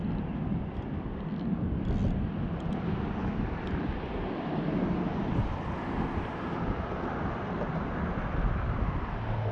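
Loud steady rushing noise of wind buffeting the camera's microphone, with a fluttering low rumble and a couple of faint clicks.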